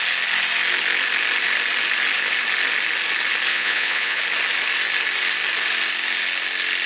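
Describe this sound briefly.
DeWalt XR DCF860 brushless impact driver on speed 1 hammering a long screw into a log.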